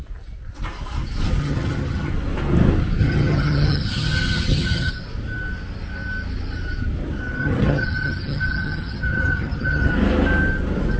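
A vehicle's reversing alarm beeping about twice a second, starting about four seconds in, over a low engine rumble that grows louder, with two short bursts of hiss.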